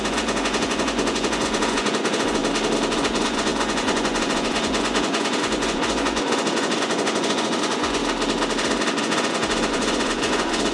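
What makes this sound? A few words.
scooter engine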